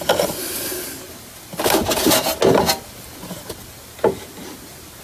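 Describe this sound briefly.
Irregular small clicks, taps and scraping as a metal M.2 standoff is unscrewed from a PC motherboard and parts are handled inside the case.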